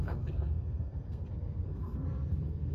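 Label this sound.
train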